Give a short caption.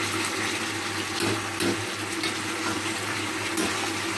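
Chicken curry with water just added, bubbling and hissing steadily in a hot pan on a gas stove.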